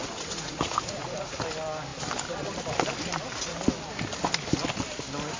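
Footsteps of several hikers on a stony trail, with irregular clicks and knocks of walking sticks and trekking poles striking the rocks.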